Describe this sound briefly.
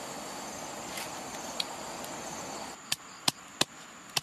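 Mushrooms sizzling as they fry in a pan over a wood fire, with occasional clicks of the spatula against the pan.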